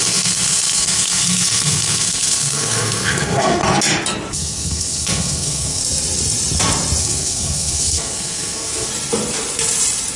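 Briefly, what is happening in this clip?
Meat on skewers sizzling on a metal tray in a hot oven box, a steady hissing sizzle.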